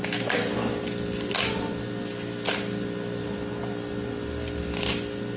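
A table knife cutting pumpkin flowers held in the hand, heard as four faint, short clicks spread over a few seconds, over a steady electrical hum.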